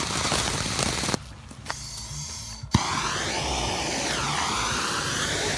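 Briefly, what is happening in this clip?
Ground fountain fireworks spraying sparks with a steady hiss and crackle.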